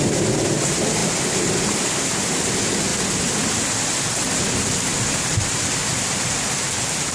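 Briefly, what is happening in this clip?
Steady rain falling.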